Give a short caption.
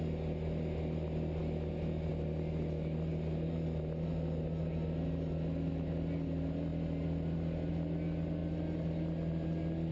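Off-road vehicle's engine running at a steady travel speed, a loud drone that holds nearly one pitch, heard from the cab behind the windshield.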